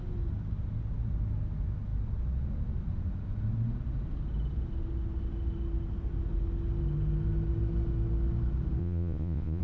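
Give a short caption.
Outdoor rumble.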